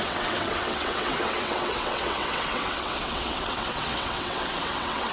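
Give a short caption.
N gauge model steam tank locomotive running along the layout: the small electric motor whirring and the wheels clicking over the rail joints, with a few small sharp clicks.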